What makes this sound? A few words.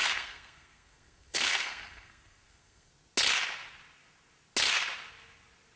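gunshot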